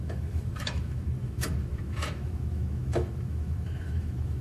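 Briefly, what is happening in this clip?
Scattered light clicks and taps of hands handling the plastic and metal parts of a copier's paper-feed unit, at uneven intervals over a steady low hum.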